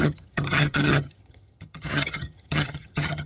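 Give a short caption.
A metal scraper scraping thick frost build-up off the inside walls of a freezer in repeated rasping strokes.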